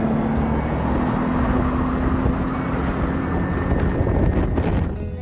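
Yamaha F225 V6 four-stroke outboard running hard under load on plane, its pitch holding steady and creeping slightly higher, over wind and water rushing past the boat. It pulls cleanly without sputtering, with a newly replaced high-pressure fuel pump. The sound fades out near the end.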